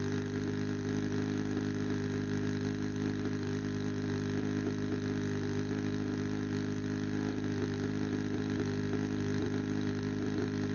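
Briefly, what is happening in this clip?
ASP 91 four-stroke glow engine on a model aeroplane running steadily at an even pitch. This is a new engine on its first run-in tanks of glow fuel, after 18 years unused in its box.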